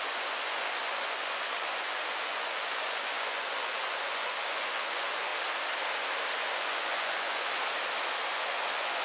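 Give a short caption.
Steady, even rush of water falling and flowing over rocks in a mountain river, with no change in level.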